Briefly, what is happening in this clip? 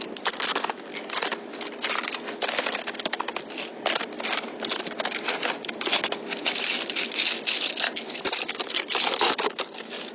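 Phones and phone parts clicking, tapping and clattering as they are handled, in many quick, irregular strikes with some crackling.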